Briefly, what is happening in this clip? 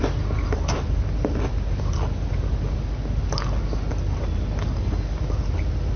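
Close-miked eating sounds of bread: crisp, crunchy bites and chewing.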